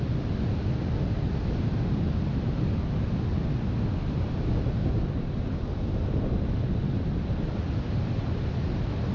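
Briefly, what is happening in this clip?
Loud, steady rush of wind buffeting a camera microphone as a wingsuit pilot glides at speed, the airflow of full wingsuit flight.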